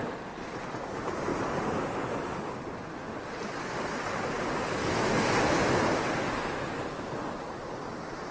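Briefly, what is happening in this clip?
Small Gulf of Mexico waves breaking and washing up a sandy beach.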